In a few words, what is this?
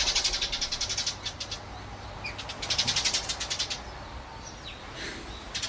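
wildlife chirping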